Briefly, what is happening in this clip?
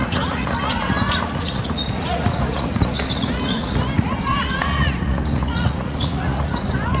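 Women footballers shouting and calling to one another across the pitch, with scattered sharp thuds of the ball being kicked.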